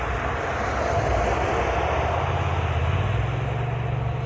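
Steady engine noise of an Airbus Beluga cargo jet flying overhead, getting a little louder about a second in.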